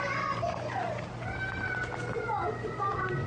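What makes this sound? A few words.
voices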